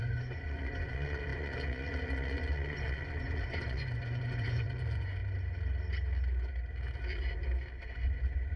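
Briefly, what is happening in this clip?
Polaris RZR 1000 side-by-side's parallel-twin engine running at low revs while crawling over rocks, heard from inside the open cab.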